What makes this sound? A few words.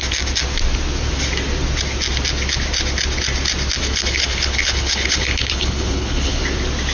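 felting needle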